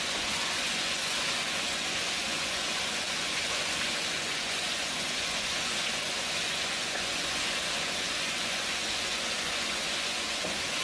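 Minced garlic frying in hot oil in a wok on high heat: a steady sizzle, with one light knock near the end.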